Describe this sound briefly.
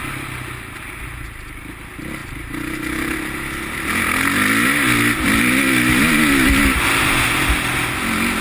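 Honda CRF450 dirt bike's four-stroke single-cylinder engine, heard on board, revving hard and backing off again and again as it is ridden round a motocross track.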